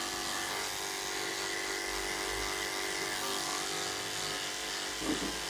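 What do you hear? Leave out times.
Corded electric dog-grooming clipper running with a steady hum while its blade shaves a schnauzer's coat.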